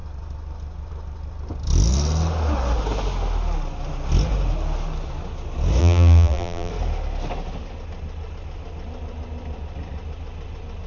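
Lada Niva VAZ-21213's 1.7-litre four-cylinder petrol engine idling, then revved hard about two seconds in and again, loudest, about six seconds in, as the car rocks forward and backs out of a rut; it then drops back to a steady idle.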